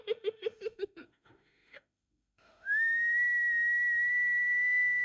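A quick run of short laughing 'ha' sounds for about a second, then, after a pause, a long steady whistled note held for nearly three seconds, rising slightly as it starts.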